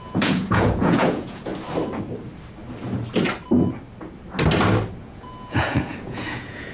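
A room door being closed behind someone leaving, heard as a series of knocks and thuds; the loudest thud comes a little past four seconds in.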